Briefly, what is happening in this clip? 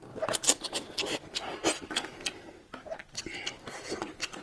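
Close-up eating sounds: noodles slurped and chewed, and a plastic food packet crinkled and torn open, heard as many small clicks and several short loud bursts.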